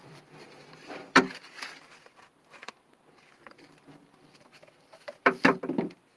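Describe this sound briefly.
Irregular knocks, clacks and rustling from hands handling a car's stripped inner door panel and door speaker.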